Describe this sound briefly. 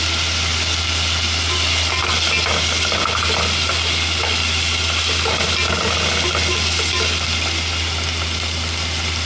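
Garlic, cumin and ginger sizzling steadily in hot oil in a metal pot, stirred with short scrapes and clicks of a utensil against the pot.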